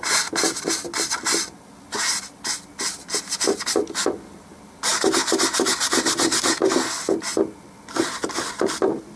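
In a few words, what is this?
paintbrush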